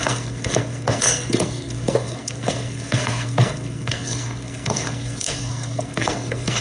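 Soda bread dough being stirred by hand in a stainless steel mixing bowl: irregular knocks and clicks against the metal bowl, about one or two a second, over a steady low hum.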